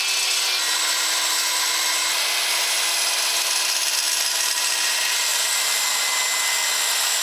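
Milwaukee 10-1/4 inch framing circular saw cutting through a thick wooden timber, running steadily under load. Its motor tone drops a little about half a second in as the blade bites deeper.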